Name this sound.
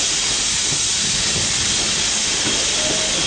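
steam train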